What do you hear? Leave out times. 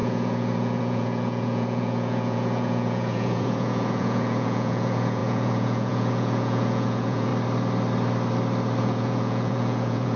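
Cessna light aircraft's piston engine and propeller in cruise, a loud steady drone heard inside the cabin.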